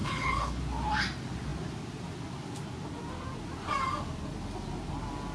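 Three short bird calls, about half a second, a second and a quarter, and three and a half seconds in, over a steady low background noise.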